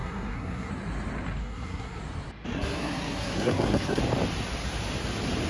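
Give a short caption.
Typhoon wind and heavy rain: a steady roar with surging gusts, over several short clips.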